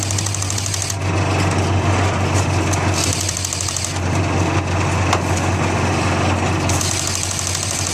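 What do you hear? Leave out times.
A&K Para SAW airsoft light machine gun firing on full auto in long bursts, a rapid, even rattle, over the steady drone of a John Deere Gator utility vehicle's engine.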